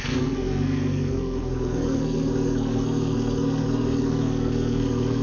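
Volkswagen MK5 GTI's turbocharged 2.0-litre four-cylinder idling steadily through its new turbo-back exhaust (APR downpipe, AWE cat-back), heard from behind the tailpipes.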